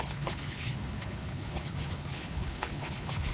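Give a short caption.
A flat-top griddle's low steady hum with a soft sizzle, broken by scattered sharp taps as a chef's knife slices grilled steak against a cutting board.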